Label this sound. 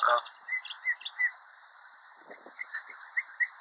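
bird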